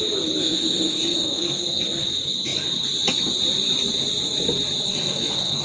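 Crickets chirring in a steady, high-pitched night chorus, with a single click about three seconds in.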